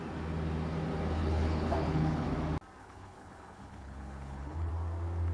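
A low, steady engine hum, like a motor vehicle running close by, growing louder; it cuts off suddenly about two and a half seconds in, then returns and swells louder near the end.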